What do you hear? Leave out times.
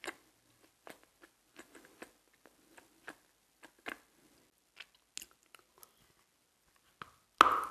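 Wet chewing and mouth sounds from eating a soft, creamy dessert close to the microphone.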